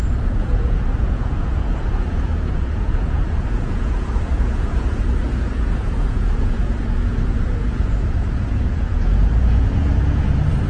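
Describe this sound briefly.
Steady rumble of city road traffic, cars driving along a multi-lane avenue.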